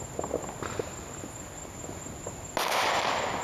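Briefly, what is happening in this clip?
Fireworks and firecrackers going off: a steady scatter of small pops and crackles.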